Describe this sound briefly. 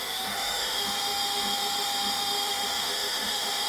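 Washing machine's brush-type motor running under test.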